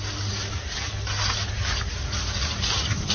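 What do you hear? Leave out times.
Skis sliding and scraping over packed snow.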